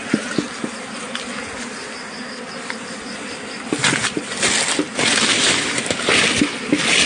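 Wild Asian honeybees (Apis cerana) buzzing around a mesh-covered wooden box, faint and steady at first. From about halfway, louder rustling with sharp knocks comes in over the buzzing.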